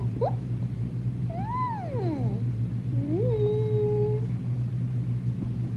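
Domestic cat meowing: a short call at the start, a long meow rising and falling in pitch about one and a half seconds in, and another that rises and then holds one steady note for about a second, over a steady low hum.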